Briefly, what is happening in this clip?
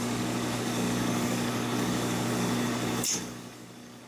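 Frigidaire gas dryer's drum motor and blower running with a steady hum.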